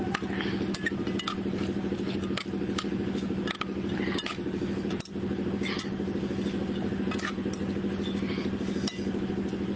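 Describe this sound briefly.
A spoon and chopsticks clink and scrape against a metal bowl as a salad is tossed, in irregular sharp clicks. A steady low mechanical drone runs throughout and is louder than the clinks.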